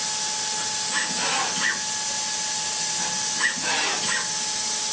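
Datron CNC milling machine running: a steady hiss under a steady high whine, with whines sweeping down and back up about a second in and again near four seconds as the head makes quick moves.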